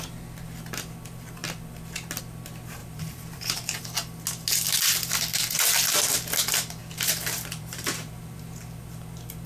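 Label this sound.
card pack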